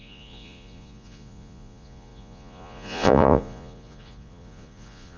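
A single sharp knock about two and a half seconds in, dying away within half a second, with faint bird chirps near the start and near the end.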